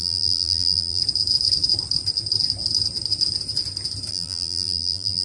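Steady, high-pitched insect chorus: one unbroken buzzing tone with fainter higher overtones.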